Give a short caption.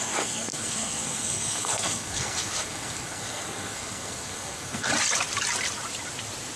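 Water sloshing and dribbling in a bass boat's livewell as a hand reaches in after a smallmouth bass.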